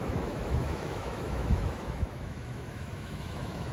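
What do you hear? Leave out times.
Ocean waves washing onto a sandy beach in a steady hiss of surf, with wind buffeting the microphone in low gusts.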